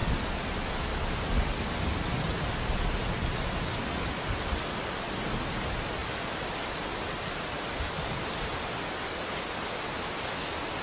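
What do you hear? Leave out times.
Steady rain with thunder.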